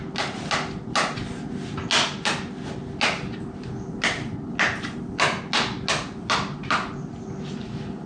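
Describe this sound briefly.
Kitchen knife chopping soft canned yams (sweet potatoes) against a plastic cutting board.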